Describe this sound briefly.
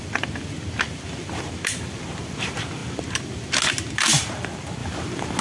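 Saiga-410 shotgun being handled: scattered short metallic clicks.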